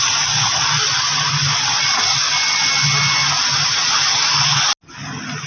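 Ridge gourd slices sizzling in a pan of fried masala, a steady hiss. It breaks off about four and a half seconds in and comes back quieter.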